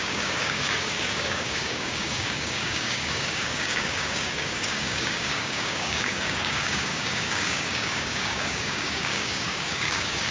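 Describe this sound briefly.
Hard rain falling on a flat concrete rooftop: a steady, even hiss with the patter of drops splashing on the wet surface.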